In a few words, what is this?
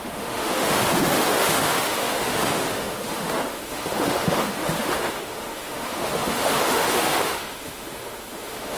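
ocean waves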